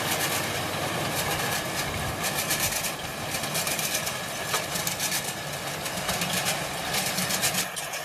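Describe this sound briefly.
John Deere 6930 tractor's six-cylinder diesel engine running steadily under load while pulling a seed drill through the soil.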